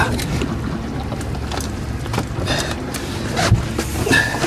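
Running noise aboard a small fishing boat: an engine's steady hum with wind and water, and a few knocks on deck.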